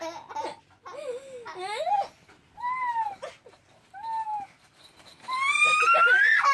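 A young boy laughing hard in breathless, drawn-out squeals separated by short pauses; the loudest, highest squeal rises near the end.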